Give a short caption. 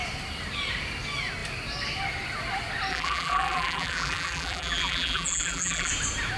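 A dense chorus of many jungle birds calling and chirping over one another, with a steady high whine underneath.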